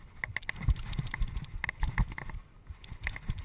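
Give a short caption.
Mountain bike rattling and clattering at speed down a rough dirt trail: a constant, uneven run of sharp knocks from the frame and parts over bumps, over a low rumble of the tyres.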